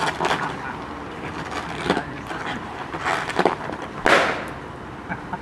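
A balloon bitten by a macaque bursts with one loud, sharp pop about four seconds in, after a few softer scuffs as the monkey grips and gnaws it.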